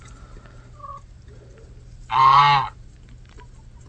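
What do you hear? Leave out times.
Domestic white goose honking.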